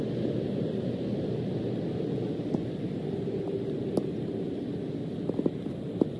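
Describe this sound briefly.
Steady low outdoor rumble with no pitch to it, broken by a few faint ticks.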